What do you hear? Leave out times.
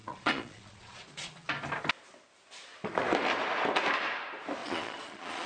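Wooden boards knocking together as they are pulled from a timber rack.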